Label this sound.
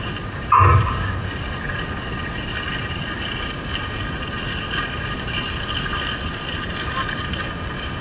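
tennis ball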